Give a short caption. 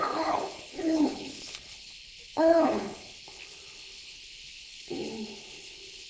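A woman sobbing in uneven bursts, with wavering, breaking cries.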